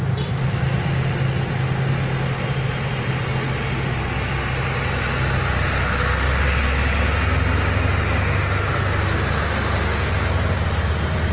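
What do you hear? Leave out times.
Road traffic: heavy trucks, a cement mixer among them, with their engines running low and steady as they work round a steep bend, while motorcycles and cars pass.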